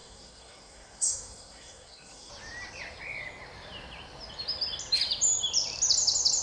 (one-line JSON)
{"title": "River Frome, Dorchester, UK - Deep in the undergrowth", "date": "2017-06-22 06:07:00", "description": "Completely surrounded by trees and bushes, away from the river path, early on a Sunday morning.", "latitude": "50.72", "longitude": "-2.43", "altitude": "58", "timezone": "Europe/London"}